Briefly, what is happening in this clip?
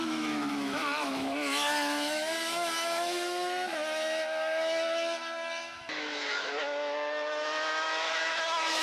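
Race car engines at full throttle on a hillclimb, one car after another: each revs high, its pitch climbing and dropping with gear changes and bends. The sound changes abruptly where one car gives way to the next, from a Citroën hatchback rally car to a closed sports prototype to a single-seater.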